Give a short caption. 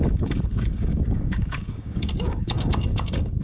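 Dirt bike engine running while the bike is ridden over rough, bumpy ground, with many short knocks and rattles from the bike bouncing.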